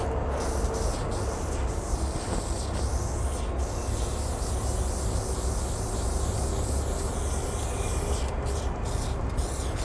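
Aerosol spray paint can hissing in long continuous sprays, then shorter on-off bursts near the end, over a steady low rumble.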